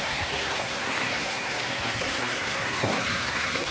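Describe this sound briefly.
Water steadily running and trickling into a backyard fish pond, with a faint low steady hum underneath.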